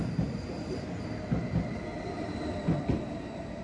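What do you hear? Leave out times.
Train wheels on the rails.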